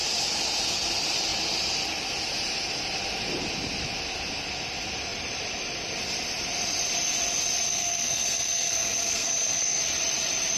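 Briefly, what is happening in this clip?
E7 series Shinkansen decelerating along a station platform as it arrives, its running noise carrying a whine that falls slowly in pitch as the train slows.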